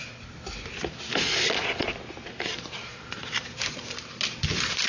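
Light handling sounds of a cardboard toy box and its paper contents: a few sharp clicks and taps in the first two seconds, then paper rustling with small clicks about four and a half seconds in.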